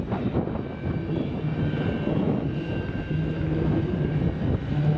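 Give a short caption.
Large electric scale model helicopter, a Vario Schweizer 300C with a Kontronik electric drive, flying overhead. The rotor and motor run steadily, with a drone and a higher whine, over a low rumble of strong wind on the microphone.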